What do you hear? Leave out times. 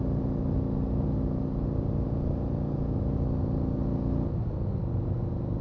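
Yamaha Warrior 1700's V-twin engine running steadily at cruising speed, heard from the rider's seat.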